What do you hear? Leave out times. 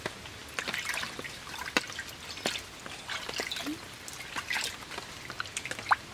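Irregular sharp clicks and taps over a steady background hiss.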